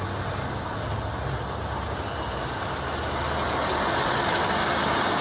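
A car approaching along the street, its engine and tyre noise growing steadily louder and loudest near the end, heard through a doorbell camera's microphone.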